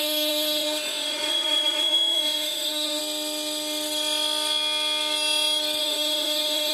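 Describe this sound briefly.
CNC router spindle with an end mill cutting a 25 mm aluminium block: a steady, pitched, horn-like whine of the cutter in the metal.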